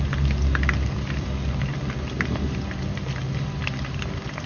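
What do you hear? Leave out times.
Breaded chicken feet deep-frying in hot oil in a wok: a steady sizzle full of small crackles and pops.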